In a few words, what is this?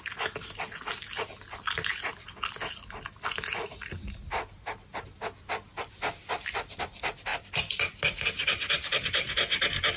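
dog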